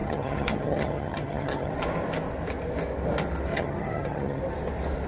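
3x3 Rubik's cube being turned by hand, its layers clicking one or two times a second at irregular intervals, over a steady low background hum.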